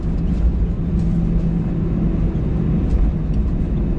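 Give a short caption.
Airbus A320 cabin noise: a steady, loud low rumble of the engines and airframe under a constant hum, with faint light ticks and rattles.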